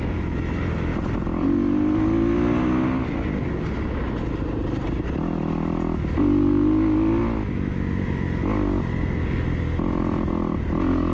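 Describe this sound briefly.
Dirt bike engine running hard on a trail ride, its pitch climbing and falling again and again as the rider works the throttle and gears.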